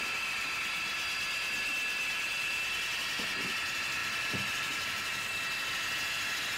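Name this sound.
model train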